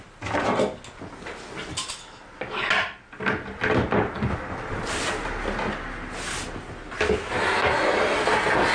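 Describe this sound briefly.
Wooden knocks and clacks as a spruce soundboard and a wooden block are handled and set down on a wooden bench.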